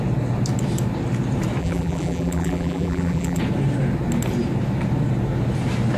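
Computer mouse clicks, several in quick pairs, scattered over a steady low hum.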